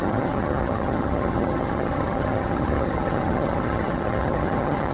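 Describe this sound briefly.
Rough storm surf breaking and washing in continuously on the beach, a steady loud rush of waves with a constant low rumble of wind on the microphone.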